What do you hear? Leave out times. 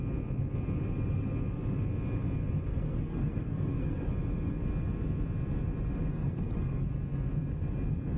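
Airbus A320's CFM56 turbofan engines spooling up to full takeoff thrust, heard from inside the cabin.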